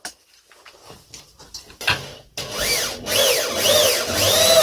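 Power drill running in the wood while boards are screwed together, its motor speeding up and slowing three times as the trigger is worked. A sharp knock comes just before it starts.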